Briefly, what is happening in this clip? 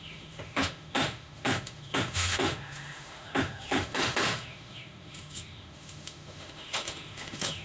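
Chain and guide bar of a Stihl 070 chainsaw being handled and fitted by hand, engine off.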